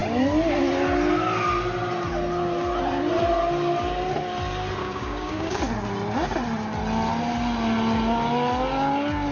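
Drift cars sliding through a corner, their engines held high in the revs with a steady drone while the tyres screech. The engine pitch dips and climbs back about five and a half seconds in.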